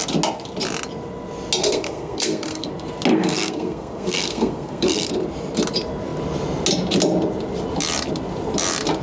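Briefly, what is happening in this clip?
Hand ratchet wrench clicking through repeated short strokes, irregular single clicks and quick runs of clicks, as studs on a Speed Queen washer's rear trunnion are tightened to press out the bearing housing.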